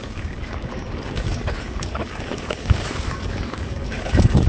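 Mountain bike rolling down a rough, overgrown dirt singletrack: tyre noise on dirt and rock with irregular clicks and knocks from the bike, and shrubs brushing past. A louder run of low bumps comes near the end.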